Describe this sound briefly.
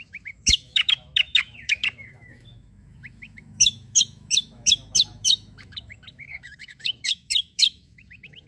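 Caged kecial kombo songbird singing in loud, rapid phrases of chirps and trills, one burst after another with short pauses between.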